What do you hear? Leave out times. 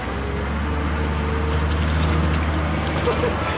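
Diesel engine of a wheel loader running close by, a low steady drone that drops out and comes back several times.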